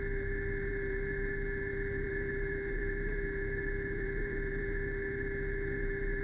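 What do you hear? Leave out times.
Underwater diver propulsion vehicle (scooter) motor running at a steady speed, a constant whine in several pitches over a low rumble.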